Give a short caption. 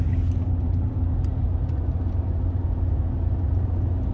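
Car interior sound: the engine idling as a steady low hum while the car stands still, with a few faint clicks.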